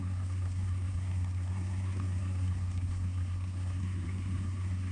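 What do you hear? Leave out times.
Honda B16A 1.6-litre DOHC VTEC inline-four idling steadily, a freshly built engine being broken in.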